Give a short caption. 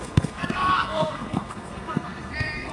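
Football players shouting and calling to each other during play, with a few sharp thuds of the ball being kicked and running footsteps on artificial turf.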